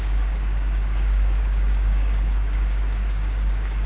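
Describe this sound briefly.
Steady low hum with background hiss from the recording, running without change.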